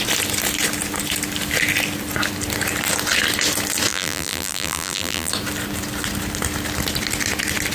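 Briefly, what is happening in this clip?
Pink slime squished, stretched and kneaded between fingers close to the microphone, making faint sticky crackles and many small clicks and pops.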